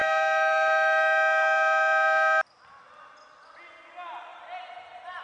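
Basketball shot-clock buzzer sounding loud and steady for about two and a half seconds as the clock runs out, then cutting off abruptly. Short sneaker squeaks on the hardwood court follow.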